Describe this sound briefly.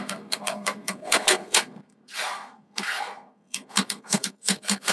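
Small neodymium magnet balls clicking as they snap together and are pressed into place, in quick irregular runs of sharp clicks.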